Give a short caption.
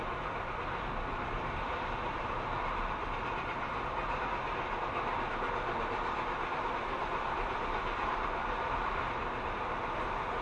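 Steady road and wind noise of a car driving at speed, heard from inside the cabin, mixed with the rumble of a passenger train running alongside.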